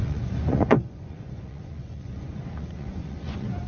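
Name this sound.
car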